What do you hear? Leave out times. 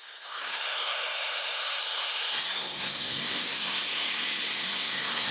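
Power tool running loud as it cuts sheet metal during removal of a car's quarter panel.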